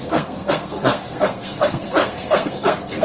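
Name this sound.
chair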